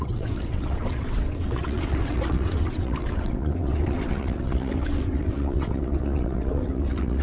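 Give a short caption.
Seawater lapping and sloshing among concrete tetrapods, a steady low wash with a few faint ticks.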